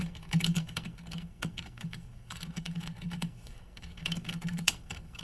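Typing on a computer keyboard: a quick, irregular run of keystrokes with short pauses, over a steady low hum.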